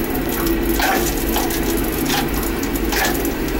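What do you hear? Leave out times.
ECA Calora Premix combi boiler sitting in its AP board-protection mode: a low steady hum.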